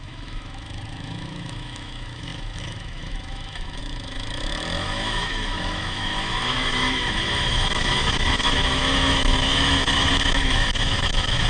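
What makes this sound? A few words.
ATV engine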